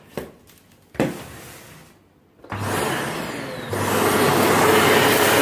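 A light click and a knock, then the Philips PowerPro Compact FC9331 canister vacuum's motor starts up about two and a half seconds in. It rises in two steps to a steady loud whir with a low hum by about four seconds.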